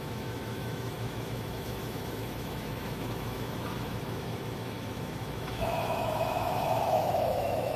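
Mori Seiki NH6300DCG II horizontal machining center running, with its rotary pallet table indexing and axes moving: a steady machine hum, and a louder whirring from about five and a half seconds in that falls slightly in pitch.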